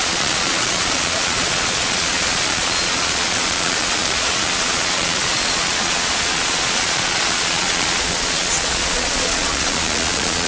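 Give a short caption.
Steady, even rush of water from a small waterfall.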